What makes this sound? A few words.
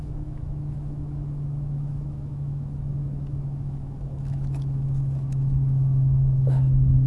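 engine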